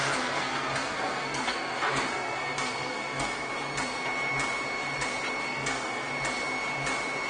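Forging-shop machinery running: a steady high whine over a pulsing hum, with a light regular knock about one and a half times a second. A louder metallic hit comes just after the start.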